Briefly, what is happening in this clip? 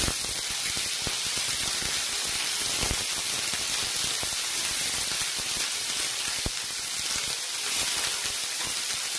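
Paneer cubes frying in hot mustard oil in a pan: a steady, even sizzle with a few faint clicks as more cubes go in.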